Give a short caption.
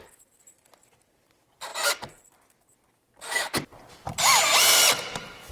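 Cordless drill-driver driving screws through black plastic plugs into a wooden 4x4 rail, in short separate runs.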